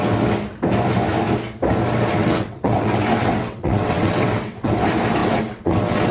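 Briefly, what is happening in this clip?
Maytag MVWX655DW1 top-load washer agitating a load of dish towels on its Deep Water Wash cycle.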